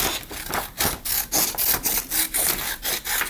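Scissors cutting a strip from a sheet of paper: a steady run of short snips, about three to four a second.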